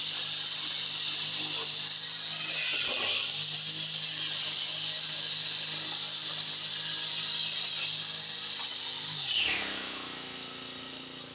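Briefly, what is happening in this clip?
Petrol brush cutter running at high throttle as its trimmer head cuts grass, a steady high whine over the engine note.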